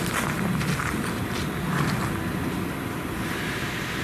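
Footsteps of a person walking, a few short steps mostly in the first two seconds, over a low steady background hiss.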